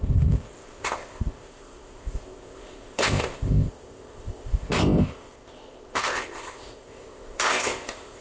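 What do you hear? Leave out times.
Plastic toy guns, some in cardboard boxes and blister packs, dropped one after another onto artificial grass, each landing with a thud or plastic clatter.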